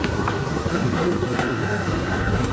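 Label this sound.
siren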